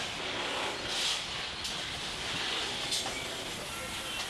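Car assembly plant floor noise: a steady, dense din of machinery, with a few brief sharper noises standing out.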